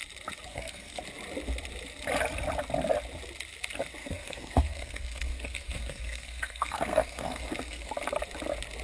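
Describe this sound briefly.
Muffled underwater sound of water gurgling and rushing past a submerged action camera, over a steady low rumble, with scattered knocks and clicks.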